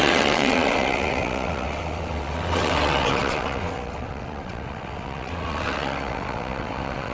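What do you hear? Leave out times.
A truck's diesel engine running steadily in a slow downhill crawl, heard from inside the cab, with road noise.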